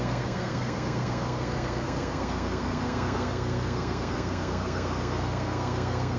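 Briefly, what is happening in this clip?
A boat's engine running steadily, a constant low drone that does not change.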